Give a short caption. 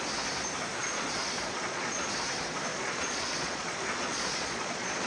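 Double-wall paper cup machine running at production speed.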